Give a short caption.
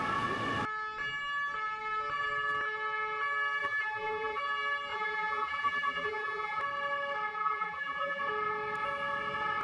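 French two-tone police sirens from several police vans in convoy, each alternating between two notes, the sets overlapping out of step, over street traffic. The sound changes abruptly a few times as the shots change.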